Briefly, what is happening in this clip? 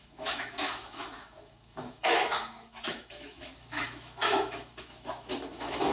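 Wooden flip-top tool stand carrying a Delta portable planer being turned over by hand: an irregular run of clunks and rattles.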